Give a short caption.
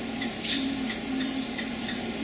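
Crickets trilling in a steady, high-pitched evening chorus.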